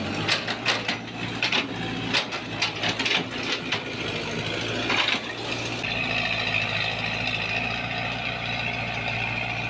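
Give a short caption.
Tracked excavator's diesel engine running steadily.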